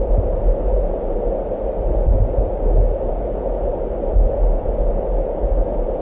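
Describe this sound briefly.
Steady rushing of a shallow river running over stones, with an uneven low rumble underneath.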